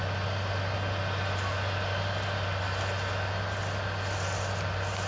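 New Holland T7-210 tractor's six-cylinder diesel engine running steadily under load, pulling a plough through a maize stubble field. From about two seconds in, a light rustling crackle joins the steady hum.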